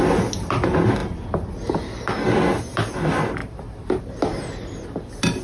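Silicone spatula scraping and smoothing a thick whipped cream mixture in a glass bowl: soft swishing strokes, several times, with a few light clicks of the spatula against the glass.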